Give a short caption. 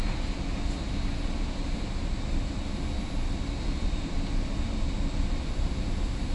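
Caltrain Stadler KISS electric multiple unit heard from inside the car while running at speed: a steady low rumble of wheels on rail.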